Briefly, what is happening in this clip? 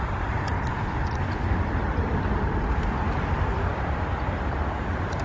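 Steady outdoor background noise with a strong low rumble and a few faint clicks.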